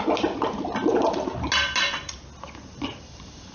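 Soda being slurped and bubbled through a straw in a glass of foamy soda, with a few sharp clicks mixed in; it stops about two seconds in.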